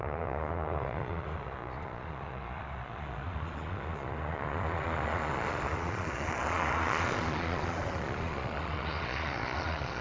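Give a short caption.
Convair CV-580's Allison turboprop engines on landing, growing louder as the plane comes in and passes close.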